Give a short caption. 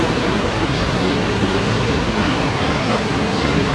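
Fast-flowing river rushing over rocks and boulders in a steady, loud wash of water noise.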